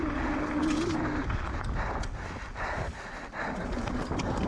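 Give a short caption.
Commencal Meta V5 enduro mountain bike descending a rough dirt trail at speed, recorded from the rider's camera: steady tyre and trail rumble with wind on the microphone, broken by frequent short knocks and rattles from the bike over the bumps.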